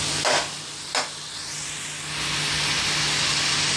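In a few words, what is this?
frying pan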